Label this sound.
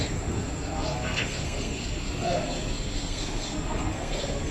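birds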